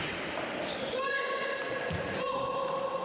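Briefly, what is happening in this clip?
Table tennis balls clicking on bats and the table in quick knocks, some with a short ringing ping. Under them runs the steady chatter of a large, echoing sports hall.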